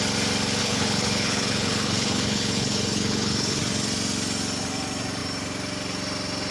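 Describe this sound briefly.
AGT Industrial H12 mini excavator's small engine running steadily.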